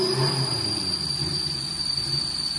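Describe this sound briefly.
Subaru Impreza drag car on a chassis dyno coasting down after a run.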